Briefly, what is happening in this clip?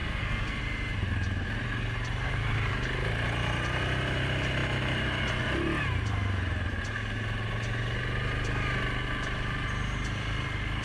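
Suzuki King Quad 750 ATV's single-cylinder four-stroke engine running while riding a dirt trail, its pitch rising and falling with the throttle. A couple of sharp knocks from the machine jolting over bumps.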